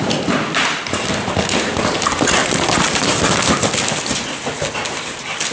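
A horse's hooves beating on the sand footing of an indoor arena at a canter. The hoofbeats grow loudest about two and a half seconds in as the horse passes close by, then fade as it moves away.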